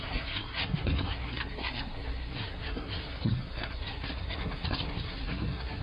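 Dogs' paws and claws scrabbling and pattering on wooden deck boards as a collie and a puppy play-wrestle, with two louder thumps, about half a second in and halfway through.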